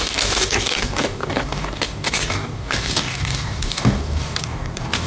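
Paper being handled and signed on a shop counter: irregular quick clicks, taps and rustles from the pen and its bead chain, over a low steady hum.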